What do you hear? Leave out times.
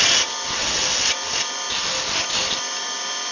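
Turning chisel cutting a large hardwood cylinder spinning on a wood lathe.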